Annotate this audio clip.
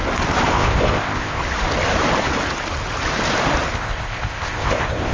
Soundscapes > Nature
Ambient recording in a lake shore. Medium wind. Some seagulls and dogs might be heard.